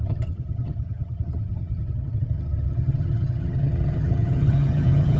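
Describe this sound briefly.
Polaris Ranger 570's single-cylinder engine idling with an even pulse.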